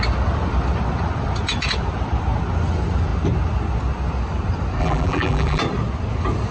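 Scattered metal clicks and knocks of a steel trailer step being handled and bolted onto its step tube, the sharpest knock about five and a half seconds in, over a steady low rumble.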